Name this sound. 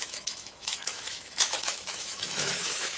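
plastic packaging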